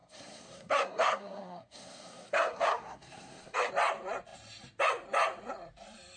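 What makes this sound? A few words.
dog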